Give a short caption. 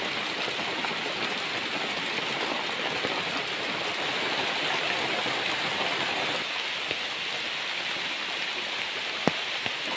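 Heavy tropical rain pouring steadily onto open water and jungle, heard from under a leaf-thatched shelter, a dense even hiss with a few sharp taps.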